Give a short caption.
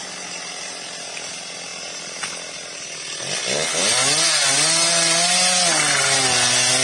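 Stihl MS 240 two-stroke chainsaw revving up to full speed in several long bursts as it cuts into a felled coconut palm, dropping back to idle between cuts.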